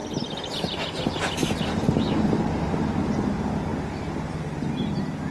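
A pony's hoofbeats cantering on the sand arena, irregular knocks loudest about one and a half seconds in, with a steady low hum coming up under them.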